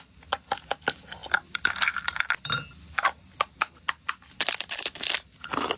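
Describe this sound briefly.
Small plastic snack packets crinkling and tearing open, with dry hamster food pellets, freeze-dried yogurt cubes and fine seed granules pouring and clicking into a clear plastic box. A dense run of sharp crackles and clicks.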